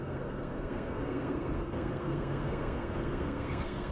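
Motorcycle riding at speed, heard through a helmet-mounted microphone: loud, steady wind and road noise with a low engine drone underneath, while passing close alongside a truck.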